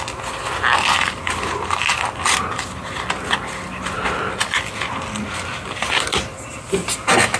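Clear plastic packaging crinkling and crackling as it is pried and torn open by hand to free a marker, with a few sharp snaps in the second half.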